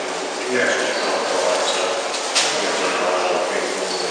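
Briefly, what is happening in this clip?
Indistinct voices of people talking in the background.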